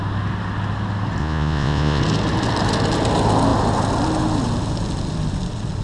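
A road vehicle passing by, its noise swelling to a peak about halfway through and then fading, over a steady low hum.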